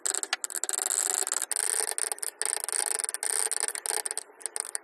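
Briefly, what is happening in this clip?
Palette knife scraping and smearing thick paint around a palette well, in irregular wet strokes with short pauses.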